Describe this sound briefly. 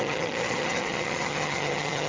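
Small outboard motor on an aluminium fishing boat running steadily under way.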